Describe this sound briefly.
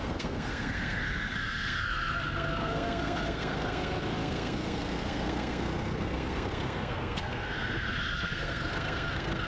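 A 390 cc kart engine heard onboard, running hard with its pitch climbing steadily along the straights and dropping as it slows for corners.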